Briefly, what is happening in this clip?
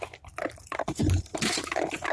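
A dog biting and chewing icicles: a quick, irregular run of sharp crunches and cracks.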